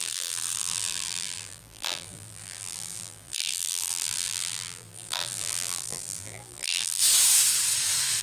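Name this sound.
garment steamer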